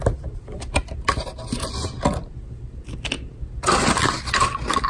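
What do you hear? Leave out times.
Thin plastic candy-kit packaging crinkling, snipping and scraping as it is cut and handled, in three bursts with short quiet gaps between.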